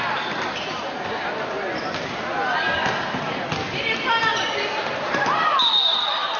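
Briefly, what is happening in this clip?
A basketball dribbled on a hardwood gym floor, short sharp bounces amid voices and shouts from players and spectators, echoing in the large hall.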